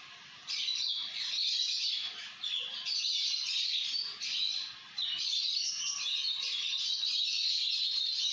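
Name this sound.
lovebird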